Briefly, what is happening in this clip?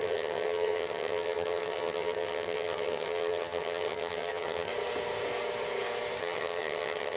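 KitchenAid stand mixer running at a steady speed with a constant hum, its beater working eggs into choux pastry dough in a stainless steel bowl.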